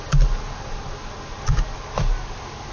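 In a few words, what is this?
computer keyboard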